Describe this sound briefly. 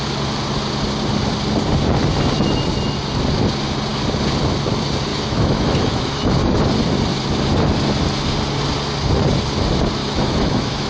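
Diesel engines of heavy-duty rotator wreckers running steadily while their booms and winches lift an overturned tractor-trailer upright.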